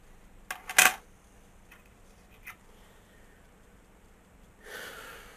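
Hands handling a coin: a sharp click-knock about half a second in, a few faint taps after it, then a short rustle near the end.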